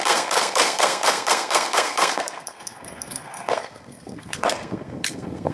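Glock 45 9mm pistol fired rapidly, about a dozen shots at roughly five a second, emptying the magazine. A few fainter sharp sounds follow later.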